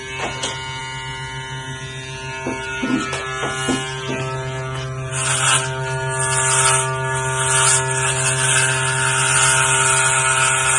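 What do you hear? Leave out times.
Electric hair clippers running with a steady buzz while shaving a head down to stubble.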